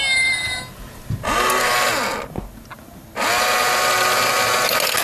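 Battery-powered stealing-cat coin bank toy: its small motor whirs in two spells as the lid lifts and the toy cat rises, then plastic clicks near the end as the paw mechanism snaps.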